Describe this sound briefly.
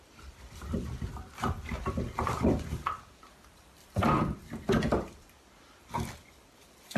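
Split birch firewood being pulled from a canvas log carrier and stacked into a wooden wood box: irregular wooden knocks and clunks as logs land on one another and on the box, about half a dozen of them louder, with quieter scraping between.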